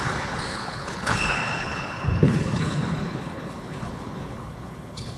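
Squash rally: the rubber ball struck by rackets and smacking off the court walls, three sharp hits about a second apart that ring in the hall, with high shoe squeaks on the court floor.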